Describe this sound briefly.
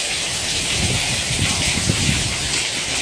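Torrential cloudburst rain hissing steadily.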